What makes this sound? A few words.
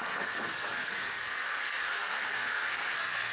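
river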